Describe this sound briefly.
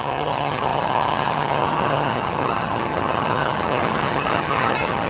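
Busy arcade din: a racing arcade game's engine and effect sounds over a steady hubbub of voices.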